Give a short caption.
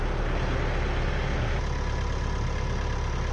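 TYM 574 tractor's diesel engine running steadily, with a few sharp knocks of sawn lumber boards being handled.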